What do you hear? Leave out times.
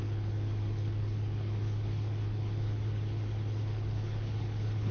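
Peugeot 205 XS's 1.4-litre four-cylinder carburetted engine (TU3S) running at a steady cruise, heard from inside the cabin as a constant low drone, with a steady hiss of tyres on the wet road.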